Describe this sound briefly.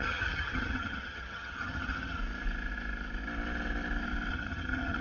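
KTM EXC enduro motorcycle engine running under the rider, rising and falling in pitch several times as the throttle is opened and closed over rough grass, over a steady rushing noise.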